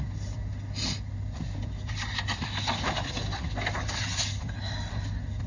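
Sheets of paper rustling and sliding over a wooden table as a written page is moved aside and a blank one laid down, with a short tap about half a second in. A steady low hum runs underneath.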